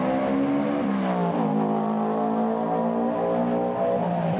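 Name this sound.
race engine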